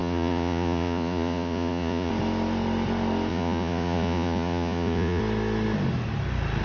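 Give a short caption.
2014 Kawasaki KX250F's single-cylinder four-stroke engine, on its stock exhaust, is kick-started from cold.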